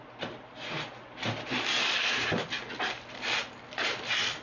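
Cardboard box flaps and plastic wrapping rustling and crinkling as small speakers are pulled out of their packaging, with a sharp knock about two and a half seconds in.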